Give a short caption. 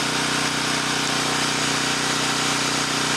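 Sportsman 4000LP propane generator's engine running at a constant hum.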